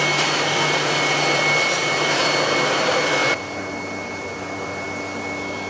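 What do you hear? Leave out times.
Machinery running in a hoe-forging workshop.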